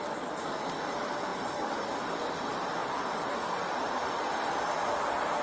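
Steady rush of passing interstate traffic, growing slightly louder toward the end.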